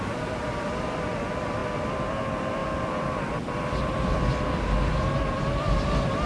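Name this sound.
drone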